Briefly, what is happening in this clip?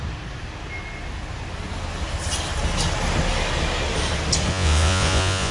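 Steady low rumbling noise.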